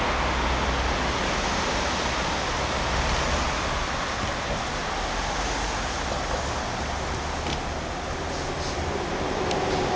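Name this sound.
traffic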